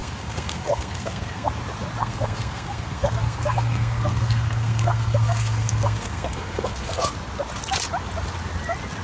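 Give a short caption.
Guinea pigs chewing and tearing grass: rapid, faint crisp crunching and nibbling.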